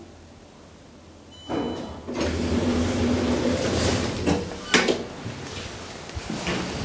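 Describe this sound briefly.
Elevator car running with a low hum.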